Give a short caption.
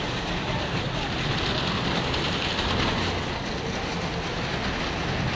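Two Maruti cars driving round and round the vertical wooden wall of a well-of-death drum, their engines running and tyres rumbling over the planks in one steady, dense din.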